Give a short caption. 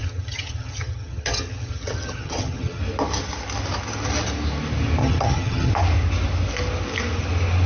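A metal spoon stirring and scraping a thick mixture of roasted wheat and pearl-millet flour in sugar syrup around a stainless steel kadai, with frequent clinks and rasps against the pan over a low steady hum.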